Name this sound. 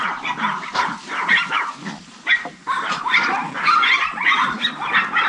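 dog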